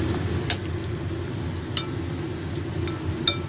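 Metal spoon stirring thick, spice-coated chicken marinade in a glass bowl, clinking sharply against the glass a few times.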